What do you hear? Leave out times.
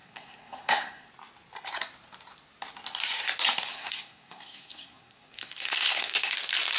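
Crinkly packaging wrapper being crumpled and handled in irregular bursts.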